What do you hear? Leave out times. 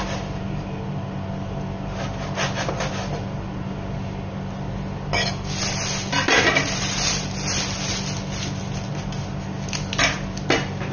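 A metal cleaver knocking now and then on a wooden cutting board as meat is cut and moved about.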